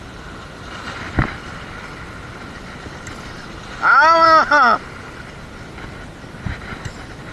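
A man's drawn-out vocal exclamation, rising and falling in pitch for about a second, midway, over a steady hiss of wind and sea. A single sharp knock comes about a second in.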